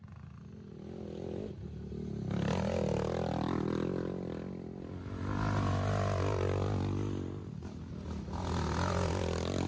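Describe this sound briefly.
ATV engines revving hard as quads pass one after another on a dirt trail, each pass swelling and fading, about half a dozen in all.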